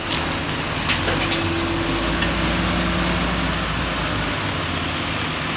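Diesel engine of a fire engine running steadily as the truck pulls slowly away, its low hum shifting in pitch about halfway through.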